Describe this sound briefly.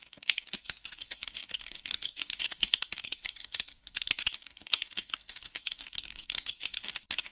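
Fast, continuous typing on a computer keyboard.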